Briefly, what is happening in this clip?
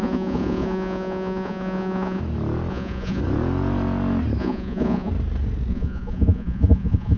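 ATV engine being ridden, its pitch climbing and dropping over and over as the throttle is opened and eased off, with rattles and knocks from the machine throughout.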